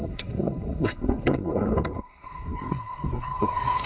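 Driver's door of a 1999 Dodge Ram 2500 pickup being unlatched and swung open, a few sharp clicks over wind and handling noise. About two and a half seconds in, the truck's steady high door-open warning tone starts sounding.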